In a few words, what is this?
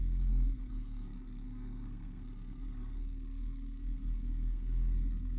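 race car engine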